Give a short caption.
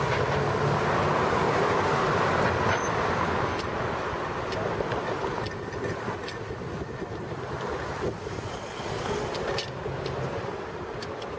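Road traffic on a city street.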